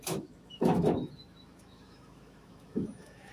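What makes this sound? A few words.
exercise equipment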